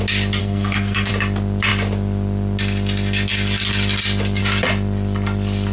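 Scattered light clicks, taps and scrapes as finishing rings and a reel fitting are handled and slid along a carbon fishing rod blank, ending about four and a half seconds in.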